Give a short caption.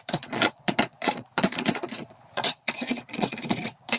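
Hammer blows on a punch driven into the steel top suspension arm of a classic Mini held in a bench vice: sharp metal-on-metal knocks in quick irregular runs, breaking up the old needle roller bearing to get the little needles out.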